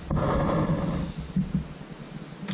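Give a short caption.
Hard plastic BB-gun parts handled and set down on a table.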